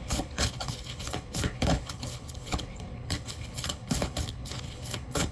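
Oracle cards being shuffled by hand: an irregular string of short card clicks and slaps, several a second.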